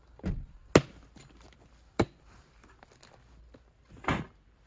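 Hatchet chopping into a log to split firewood: four irregular strikes, the sharpest about a second in, and a duller, longer thud near the end.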